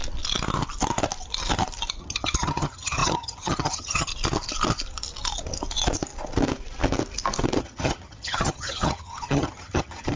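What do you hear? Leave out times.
Clear hard ice being bitten and chewed, picked up close by a clip-on microphone: a dense, continuous run of sharp cracks and crunches.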